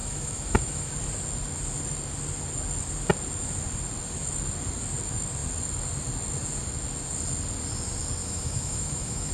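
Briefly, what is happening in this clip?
Steady, high-pitched chorus of night insects, with about six brief sharp clicks scattered through it.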